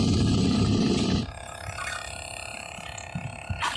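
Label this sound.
boat engine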